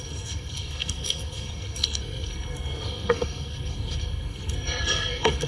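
Soft handling of a folded banana leaf, then two sharp knocks of a cleaver blade on a wooden stump chopping block near the end.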